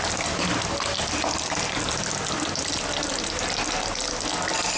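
Thick chicken curry sizzling and bubbling on the stove in a pan, with a couple of faint knocks from a wooden spoon about a second in.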